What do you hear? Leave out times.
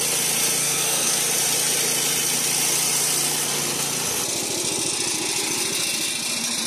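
Woodland Mills HM122 portable bandsaw mill with its 7 hp gas engine running steadily as the band blade cuts through a sycamore log.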